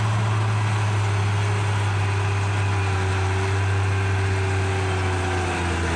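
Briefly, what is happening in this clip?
Komatsu bulldozer's diesel engine running steadily.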